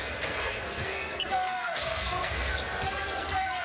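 Basketball dribbled on a hardwood court, bounce after bounce, over arena background noise and voices.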